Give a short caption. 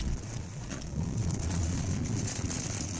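Heavy rain pelting a car's roof and windshield, heard from inside the car, with scattered sharp knocks.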